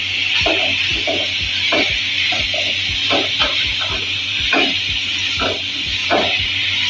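Minced meat and potato cubes sizzling in oil in a kadhai while a wooden spatula stirs them. A steady frying hiss runs under irregular scrapes and knocks of the spatula against the pan, roughly one or two a second.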